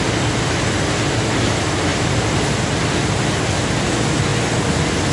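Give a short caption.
Two-ply flat-handle paper bag machine running: a loud, steady machine din with a low hum and no separate strokes standing out.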